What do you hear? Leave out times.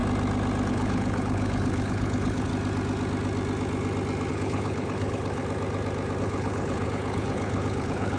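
Rebuilt Doosan DL08 inline six-cylinder diesel engine running at a steady idle on a test stand, heard close up.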